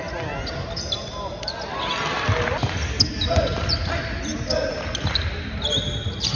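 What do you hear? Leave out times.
Live basketball game sound in a gym: a ball bouncing on the hardwood court, with players and spectators calling out and talking, echoing in the hall.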